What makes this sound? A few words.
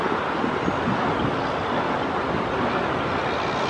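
road traffic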